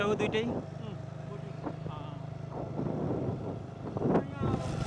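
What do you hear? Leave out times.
Engine of the moving vehicle carrying the camera running steadily at road speed, a low even drone.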